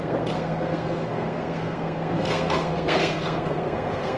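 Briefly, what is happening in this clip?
Footsteps on concrete and a glass entrance door being opened and swung, with a few short knocks and scuffs, over a steady low hum.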